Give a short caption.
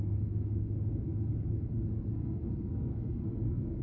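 Boeing 737-800 heard inside the passenger cabin on the ground: a steady, loud low rumble of the jet engines at idle and the cabin air.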